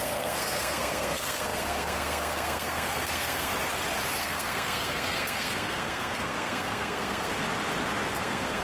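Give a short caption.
City street traffic: cars and other motor vehicles passing in a steady wash of road noise.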